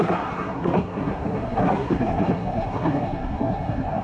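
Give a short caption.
Level crossing warning bell ringing in even, repeated dings.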